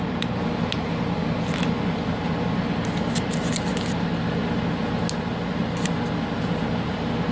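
A steady low background hum with scattered light clicks and ticks, more of them around the middle, from small craft materials (a paper circle and a plastic bottle lid) being handled.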